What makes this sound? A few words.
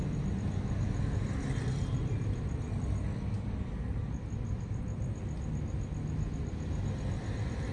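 engine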